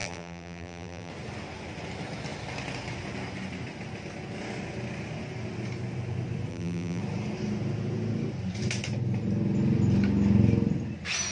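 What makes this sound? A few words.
electric saw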